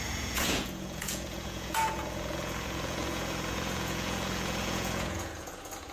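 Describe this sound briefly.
Hoverboard hub motor driving a plastic fan propeller at close to 1500 RPM, running with a steady high whine over a low hum.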